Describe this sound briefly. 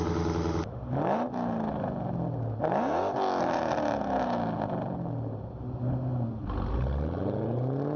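2006 Ford Mustang GT's supercharged 4.6-litre V8 through long-tube headers, an X-pipe, resonators and home-made muffler deletes.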